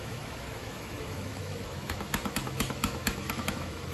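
Elevator car's door-close push button pressed over and over, a quick run of sharp clicks about halfway in, over a steady low hum.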